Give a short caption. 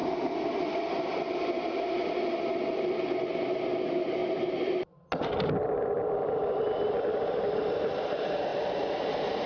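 Amateur high-altitude rocket's motor lighting at liftoff.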